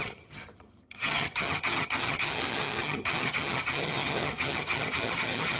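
Worx 20V cordless drill spinning a countersink bit into a pre-drilled hole in an MDF block, countersinking it for a screw head. The motor whine runs steadily at first, pauses briefly about half a second in, then comes in many short trigger bursts that rise and fall in pitch.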